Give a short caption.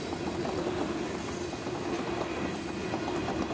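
Freight train of covered hopper cars rolling past at steady speed, the steel wheels running on the rails in a steady, continuous rush of sound.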